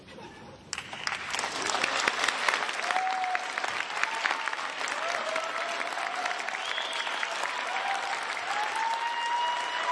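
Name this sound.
applause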